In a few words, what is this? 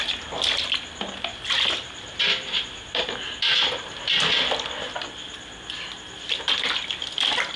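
water splashing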